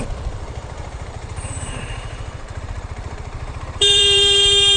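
Motorcycle engine running at low revs with an even low throb as the bike rolls slowly. About four seconds in, a vehicle horn sounds one steady note for about two seconds, louder than the engine.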